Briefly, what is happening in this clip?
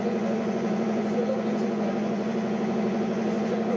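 Special-purpose machine running with a steady mechanical hum and fast, fine pulsing as its fixture turns a cylindrical workpiece.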